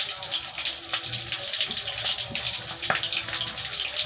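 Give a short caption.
Galangal-spiced chicken pieces frying in hot oil in a wok: a steady sizzle with fine, continuous crackling.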